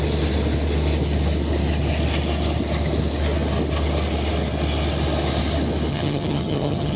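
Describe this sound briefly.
A departing train's coaches rolling past on jointed track, with wheels clicking over the rail joints and a thin high wheel squeal.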